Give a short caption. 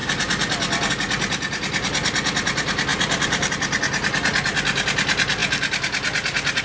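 1916 Waterloo steam traction engine running while standing, giving a fast, steady mechanical beat.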